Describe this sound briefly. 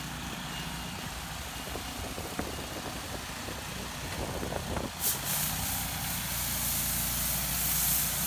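John Deere 855D Gator's three-cylinder diesel engine running steadily under load, driving its front rotary broom as it sweeps snow: a constant low rumble.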